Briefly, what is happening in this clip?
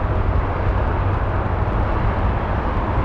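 Jet engines of taxiing airliners running at low power: a steady rumble with a faint, even whine.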